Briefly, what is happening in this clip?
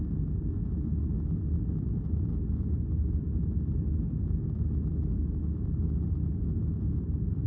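Boeing 737-500 in its climb after takeoff, heard inside the cabin over the wing: a deep, steady rumble of its CFM56-3 jet engines and the air rushing past the fuselage.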